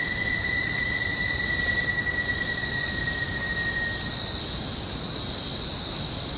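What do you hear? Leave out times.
Steady high-pitched insect chorus, a continuous trill in two pitches.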